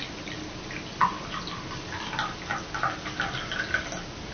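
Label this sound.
pouring coffee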